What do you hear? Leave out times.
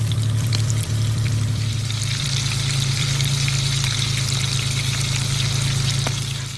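Fish sizzling and crackling as they pan-fry in hot oil.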